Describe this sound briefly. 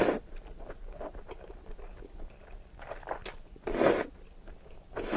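A person slurping cream-sauce spaghetti noodles off a fork.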